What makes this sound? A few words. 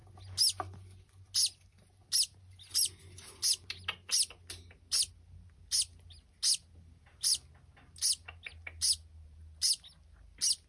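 parrot chick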